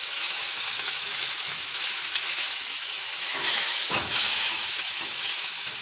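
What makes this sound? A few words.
sizzling meat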